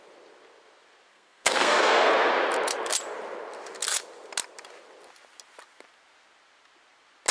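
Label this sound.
rifle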